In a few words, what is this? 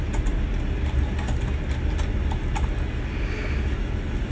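room noise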